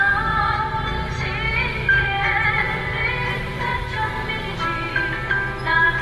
牡丹鄉199縣道, Pingtung County - At the intersection
At the intersection, Vendor carts selling ingredients, Traffic sound
Pingtung County, Mudan Township, 199縣道199號, 2 April 2018